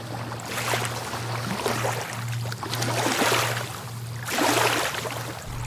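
Gentle Baltic Sea waves lapping on a sandy shore, rising and falling in soft swells every couple of seconds. A faint low steady hum runs underneath.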